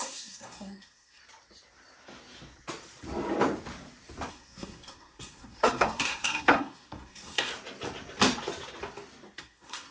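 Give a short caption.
Metal tongs, cutlery and plates clinking and scraping against a metal serving tray and dishes as meat is served out at a table.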